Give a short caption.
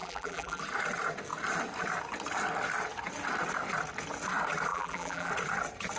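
Keurig single-serve brewer dispensing a thin stream of hot liquid into a mug: a steady trickling and splashing as the cup fills.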